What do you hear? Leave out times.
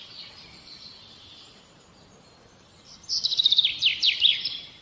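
A songbird singing.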